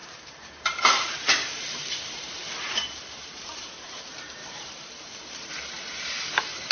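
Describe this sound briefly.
A spatula stirring a tempering of cumin seeds, cashews, green chillies and curry leaves sizzling in a frying pan.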